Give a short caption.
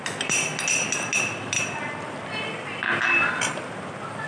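Small glass bowl clinking as melon seeds are tapped out of it into a pan: a scattered series of light, ringing clinks.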